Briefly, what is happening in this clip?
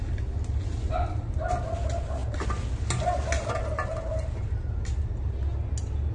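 Whole chicken spit-roasting over an open fire: scattered light clicks and crackles over a steady low rumble.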